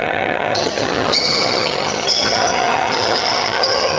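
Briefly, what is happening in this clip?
Court shoes squeaking on a sports hall floor over and over, with a futsal ball bouncing and players' voices echoing in the hall.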